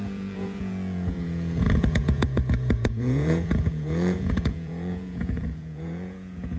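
Modern MINI hatchback's engine and exhaust held at high revs for a sound-level reading. The pitch dips a little about two and a half seconds in and climbs back. Runs of sharp crackles and pops from the exhaust come in the middle and again near the end.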